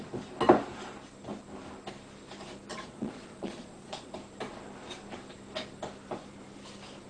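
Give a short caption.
Spoon knocking and scraping against a glass mixing bowl while stirring cake batter ingredients.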